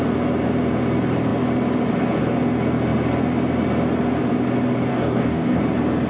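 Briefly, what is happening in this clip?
Cessna 421's twin propellers and geared, turbocharged Continental flat-six piston engines in flight, heard inside the cabin: a loud, steady drone with a low hum and several steady tones.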